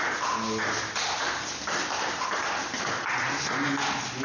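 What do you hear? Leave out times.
Table tennis rally: the ping-pong ball clicking sharply off the paddles and bouncing on the table in a quick back-and-forth run of hits.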